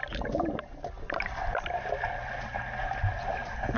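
Pool water splashing and sloshing against a camera held at the water's surface, with sharp knocks and gurgles as the water hits the camera, over a steady faint hum.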